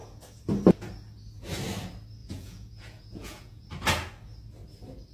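Household things being handled and moved about on a low wooden cabinet: a few knocks and scrapes, with a sharp knock about half a second in and another just past the middle.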